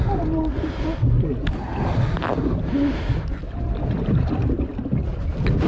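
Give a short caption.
Wind on the microphone and water lapping against the hull of a drifting fishing boat, with a few sharp clicks from handling the catch and line.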